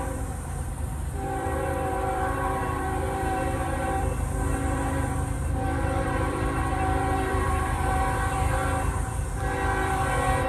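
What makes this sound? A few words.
train horn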